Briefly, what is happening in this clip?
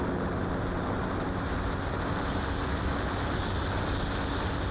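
Radio-controlled model plane's motor and propeller droning steadily under a rush of wind, heard from the camera on board the plane.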